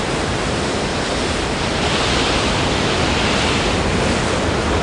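Container ship's bow cutting through the sea: a steady rush and splash of water in the bow wave, with wind.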